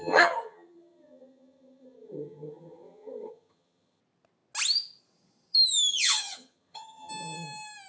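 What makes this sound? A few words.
dog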